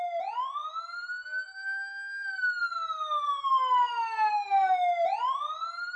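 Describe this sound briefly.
A wailing siren, its pitch sweeping quickly up, holding.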